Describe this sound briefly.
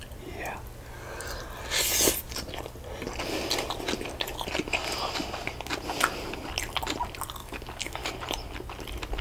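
Close-miked chewing of a sushi burrito (rice, nori, raw fish and lettuce), with wet mouth sounds and scattered sharp clicks throughout.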